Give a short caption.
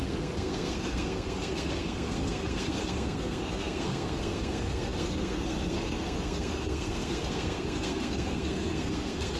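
New York City subway 2 train running on elevated track, heard from inside the car: a steady rumble of wheels on rails.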